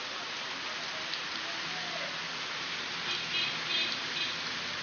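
Heavy rain pouring onto a flooded road, a steady hiss of falling water. A passing vehicle's engine hums underneath from about two seconds in, and a quick run of high beeps sounds near the end.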